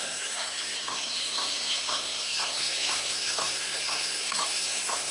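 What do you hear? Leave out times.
Outdoor insect chorus, a steady high hiss.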